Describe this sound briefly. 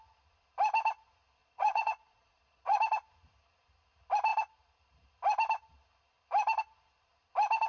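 Barbet calling.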